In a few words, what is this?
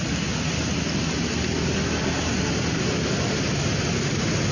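background noise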